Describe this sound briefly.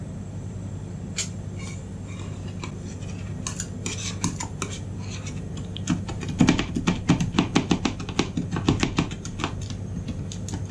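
Two metal spatulas chopping and tapping on a chilled stainless-steel ice cream roll plate, cutting chocolate pieces into liquid ice cream base.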